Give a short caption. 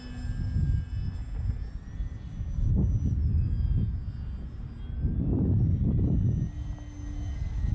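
Multiplex AcroMaster Pro RC plane's electric motor and propeller whining as it flies past, the whine's pitch drifting up and down with the throttle. Irregular gusts of low rumble, louder than the whine, come from wind on the microphone.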